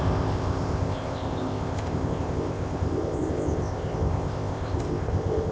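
Outdoor field ambience: a steady low rumble, with a few short, high, falling bird chirps about halfway through.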